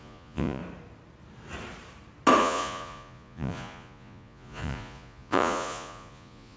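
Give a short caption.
Drywall taping knife scraping joint compound against the edge of a mud pan.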